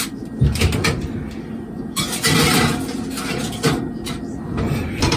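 An oven door opened and a foil-lined baking pan slid in onto the rack, then the door shut: scattered clicks and knocks, a scraping slide a little over two seconds in, and a knock near the end.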